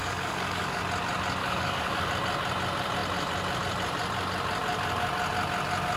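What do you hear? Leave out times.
Diesel engine of a stuck International TerraStar medium-duty rollback tow truck running steadily as the truck tries to drive out of the dirt, creeping forward a few inches before its wheels spin.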